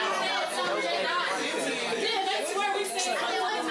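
Several people chattering at once, voices overlapping with no single clear speaker.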